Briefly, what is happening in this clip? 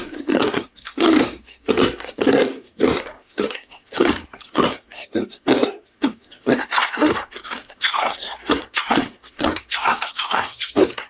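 Hard ice cubes being bitten and chewed in a rapid run of sharp crunches.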